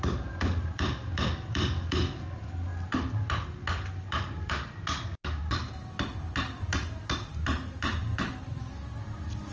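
Small hatchet chopping at the edge of a jackfruit-wood slab, trimming chips off its rim: quick, sharp strikes about three a second that stop a little before the end.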